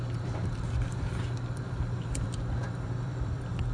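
Large pot of soup simmering, with soft scattered pops and ticks and one sharper click about two and a half seconds in, over a steady low hum.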